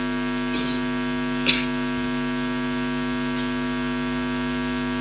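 Steady electrical mains hum, a low even buzz, with one faint click just under two seconds in.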